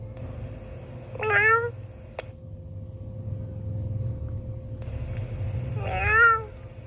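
Two meows come through a walkie-talkie's speaker, one about 1.5 seconds in and a louder one near the end. Each sits inside a burst of radio hiss, and the first transmission cuts off with a click.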